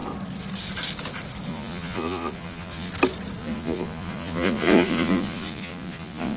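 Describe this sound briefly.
Soft rustling of hay and fur in a rabbit nest box, with scattered light ticks and taps, over a faint steady low hum.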